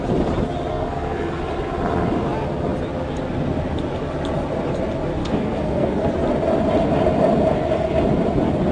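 LCAC hovercraft running on the beach: a steady rumble of its gas turbines and lift fans with a sustained whine that grows stronger in the second half.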